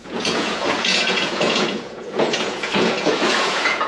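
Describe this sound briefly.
A walk-behind Ryan core aerator clanking, knocking and rattling as it is wheeled and turned around by hand.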